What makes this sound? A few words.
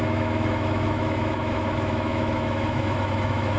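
airplane engine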